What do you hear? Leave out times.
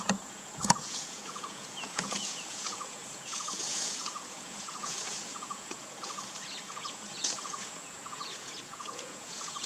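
Grassland ambience: a steady high-pitched insect drone.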